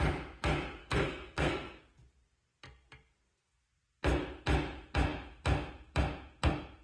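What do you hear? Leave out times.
Hammer blows on wood in quick, even succession: a run of about six.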